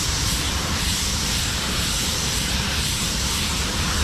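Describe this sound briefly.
Paint spray gun hissing as it sprays clear coat onto a car bumper, over a steady low rumble.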